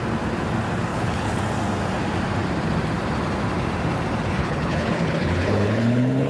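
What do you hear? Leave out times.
Sports car engines accelerating past one after another.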